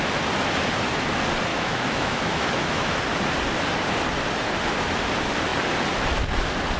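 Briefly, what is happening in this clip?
Whitewater of the Merced River rushing at Nevada Fall and through the granite cascades at its top: a steady, loud rush of water.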